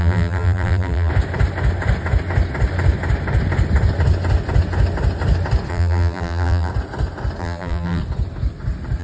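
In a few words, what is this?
diesel engine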